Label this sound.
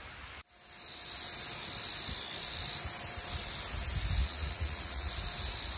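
insects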